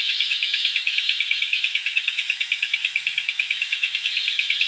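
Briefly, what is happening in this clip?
A chirping insect.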